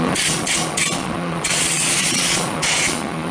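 Gravity-feed spray gun hissing in six bursts as sealer is sprayed onto a motorcycle gas tank: three quick bursts, then three longer ones, the longest about a second. A ventilation fan hums steadily underneath.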